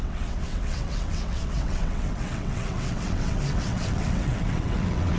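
Quick, repeated rubbing strokes against a classroom teaching board, over a steady low hum.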